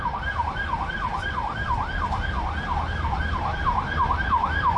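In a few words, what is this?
siren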